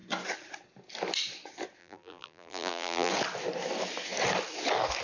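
Cardboard packaging being handled: scattered knocks and scrapes, then from about halfway in a denser run of cardboard rubbing and sliding as an insert is pulled out of the box.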